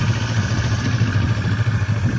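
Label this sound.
motorcycle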